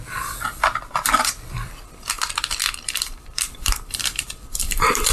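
Foil Digimon Card Game booster pack wrapper crinkling in the hands, then torn open across the top, with a run of sharp crackles and the loudest tearing near the end.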